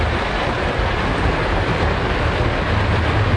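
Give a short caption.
Lionel O gauge model trains running on the layout's track, a steady loud rumble with no break.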